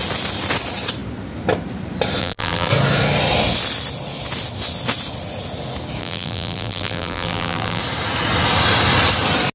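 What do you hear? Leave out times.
Gas cutting torch hissing steadily as its flame burns inside a motorcycle muffler shell, cutting through the muffler's internal baffle.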